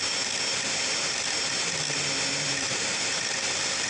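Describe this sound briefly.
Seagate Medalist 8630 hard drive running with its lid off: a steady whine from the spinning platter under rapid, continuous clicking and chattering from the head actuator arm seeking back and forth, as several large files are written to it at once.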